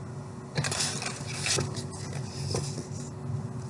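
Paperback book being handled and turned around: short bursts of paper rustling and light knocks, about a second in and again shortly after.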